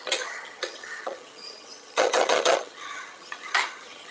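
A spatula knocking against a metal saucepan of thick gravy: a few light knocks while stirring, then four quick loud knocks about two seconds in, and one more near the end.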